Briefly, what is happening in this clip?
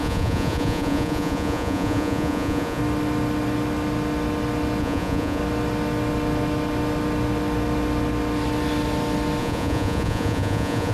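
Steady mechanical hum of the drive machinery of a ship's shell door and retractable accommodation ladder as the ladder swings down.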